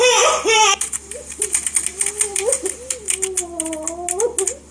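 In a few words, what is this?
laptop keyboard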